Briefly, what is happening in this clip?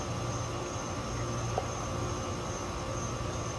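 Steady low hum under an even hiss of background noise, with a few faint clicks.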